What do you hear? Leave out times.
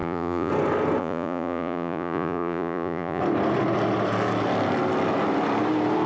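Winged sprint car engines running on an asphalt oval. Several engine notes rise and fall in pitch as the cars circle, at a steady, loud level.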